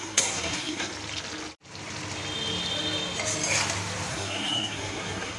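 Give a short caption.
Mixed-vegetable curry bubbling and sizzling in a steel kadai on a gas stove, with a metal spatula clicking and scraping against the pan now and then.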